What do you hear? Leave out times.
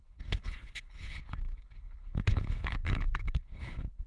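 Acura SUV's tyres crunching and scraping over a loose gravel road.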